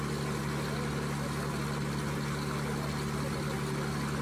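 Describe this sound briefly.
Cruise boat's engine running steadily under way, a constant low drone with a few steady tones.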